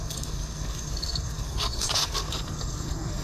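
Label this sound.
scuffs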